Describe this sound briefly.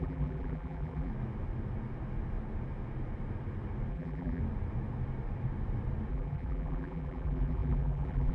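Inside the cabin of a 2014 Volkswagen Passat 1.8T under way: a steady low rumble of the turbocharged four-cylinder engine and the tyres on the road.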